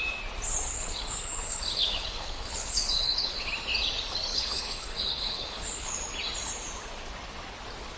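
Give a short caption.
Birds chirping in short, scattered calls over a steady background hiss.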